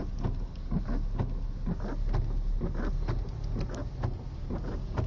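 Car driving through floodwater in heavy rain, heard from inside the cabin: a steady low rumble from the car, with irregular thuds, a few each second, of rain and water striking the body and windows.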